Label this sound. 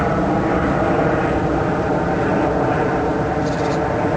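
rumble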